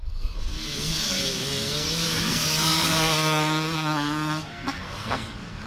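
Motocross dirt bike engine revving on the track. The pitch rises and wavers, holds steady for a couple of seconds, then drops away with a quick blip or two near the end.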